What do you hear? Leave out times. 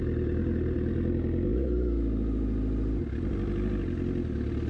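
Motorcycle engine running at low city speed, its pitch shifting a few times with throttle and gear changes.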